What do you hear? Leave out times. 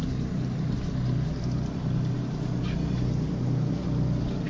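Boat's twin outboard motors idling, a steady low hum with a few faint clicks scattered through it.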